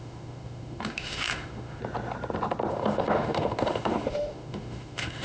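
Light plastic clicks and scrapes of a nail polish bottle and a plastic nail swatch wheel being handled, as the brush cap goes back onto the bottle. A couple of clicks about half a second in, a busy run of small clicks in the middle, and a few more near the end.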